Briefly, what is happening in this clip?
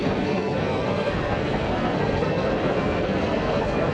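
Freight train cars rolling steadily past close by: a continuous rumble and rush of steel wheels on rail as loaded hopper cars give way to tank cars.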